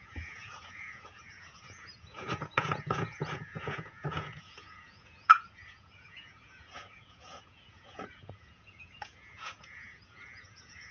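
Birds chirping repeatedly, with a quick run of knocks and clatter about two and a half seconds in as plastic fuel cans are handled, and one sharp click about a second later.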